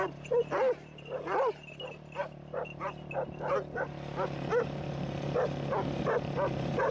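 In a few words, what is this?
dog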